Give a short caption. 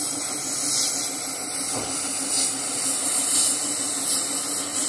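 Metalworking machines running.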